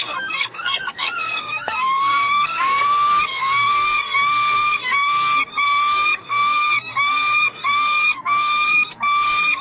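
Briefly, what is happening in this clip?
Peregrine falcons calling at the nest during a feeding.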